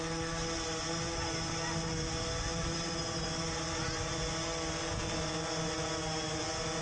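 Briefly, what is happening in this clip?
DJI Phantom 3 Standard quadcopter hovering on Master Airscrew propellers: its four motors and props give a steady, many-toned whirring hum, with wind rumbling on the microphone underneath.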